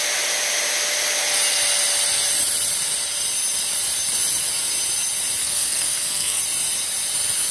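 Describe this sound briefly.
Angle grinder with a 125 mm Bosch Expert diamond metal-cutting disc, motor whining steadily.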